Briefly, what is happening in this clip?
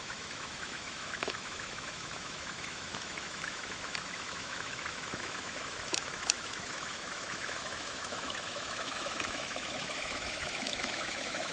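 Water pouring steadily from an outlet pipe into a shallow pool, splashing and trickling.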